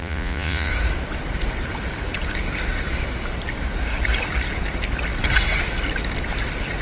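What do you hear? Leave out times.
Sea water lapping and sloshing against a waterproof camera housing held at the surface of choppy water, over a steady low rumble.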